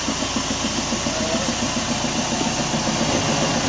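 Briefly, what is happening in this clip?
Engine of a small narrow-gauge diesel-hydraulic locomotive running with a steady throb.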